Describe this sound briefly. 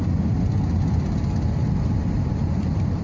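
Jet airliner's engines and airflow heard inside the cabin during the climb after takeoff: a steady, loud low rumble.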